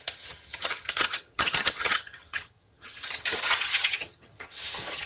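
Plastic packet of colloidal oatmeal crinkling and rustling as it is shaken out over a bowl of bath salts, in irregular bursts with a short pause about halfway through.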